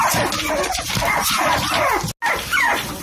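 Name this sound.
puppy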